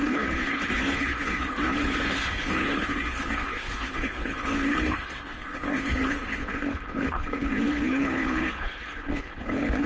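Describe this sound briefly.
Enduro motorcycle engine ridden on and off the throttle, the revs rising and falling constantly, with clatter and knocks as the bike goes over bumps.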